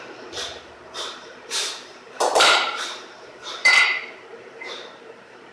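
Two 12 kg cast-iron kettlebells clanking against each other during a double-kettlebell long cycle, with two loud metal clanks about two and three and a half seconds in, the second ringing briefly. Lighter knocks come before them.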